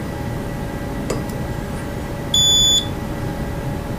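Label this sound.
spot welder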